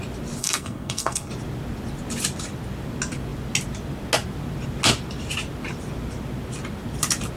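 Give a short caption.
Trading cards being handled and flipped one at a time: scattered light clicks and rustles of card stock, with three louder snaps spread through.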